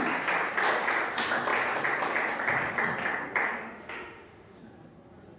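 Audience applauding, a dense patter of many hands clapping that fades out about three and a half to four and a half seconds in.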